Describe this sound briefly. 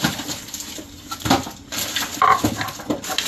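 Hard plastic parts of a protein skimmer pump being handled and fitted by hand.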